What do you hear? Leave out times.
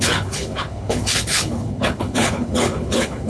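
Scissors cutting through cloth.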